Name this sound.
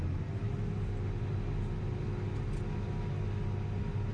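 tractor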